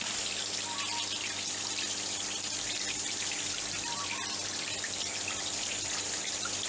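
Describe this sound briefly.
A small rock waterfall trickling steadily into a garden pond, with faint bird chirps.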